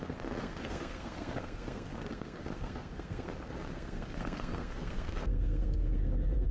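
Rain falling during a night thunderstorm, a dense even hiss with many small ticks. About five seconds in it cuts to a steady low rumble.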